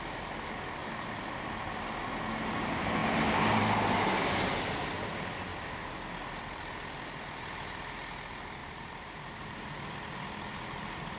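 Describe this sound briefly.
Chiltern Railways diesel multiple unit running at the platform with a steady engine rumble.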